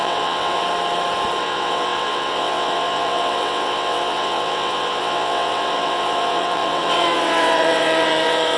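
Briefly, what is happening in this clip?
Harbor Freight benchtop thickness planer running with a steady high whine.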